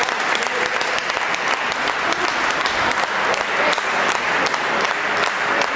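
Crowd in a sports hall applauding during a boxing bout, a steady hiss of clapping with single sharp claps standing out about twice a second.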